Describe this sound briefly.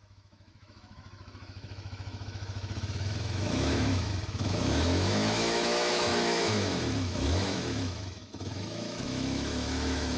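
Honda CBR150R's fuel-injected single-cylinder engine idling steadily.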